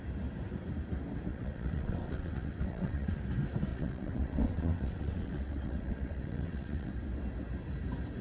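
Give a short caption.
Freight train of tank cars rolling past.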